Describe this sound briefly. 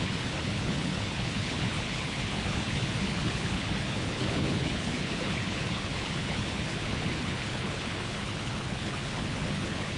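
Steady rain from a thunderstorm.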